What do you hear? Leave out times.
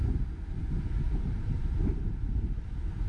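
Wind buffeting the camera microphone on an open ship's deck: a loud, uneven low rumble.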